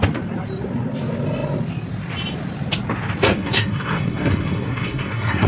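Mirror glass being handled on a wooden workbench: a few sharp clicks and knocks as pieces are lifted and set down, the loudest two close together about halfway through, over a steady low hum.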